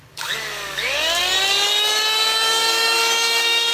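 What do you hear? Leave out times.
Hitachi 100 V, 1040 W electric hand planer switched on.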